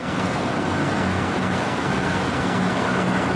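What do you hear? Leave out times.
Steady machinery hum over an even noise bed, with a few constant tones.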